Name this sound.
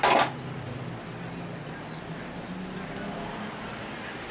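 faucet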